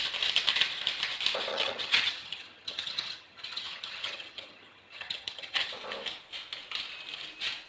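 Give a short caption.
Flour being added to a glazed clay bowl of chocolate batter by hand: rapid light clicks, taps and rustling in irregular bursts.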